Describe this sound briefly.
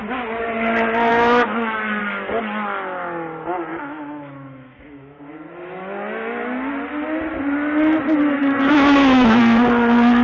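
Hill-climb race cars driven flat out, the engine note climbing and dropping again and again as the drivers run up through the gears, loudest as each car comes closest.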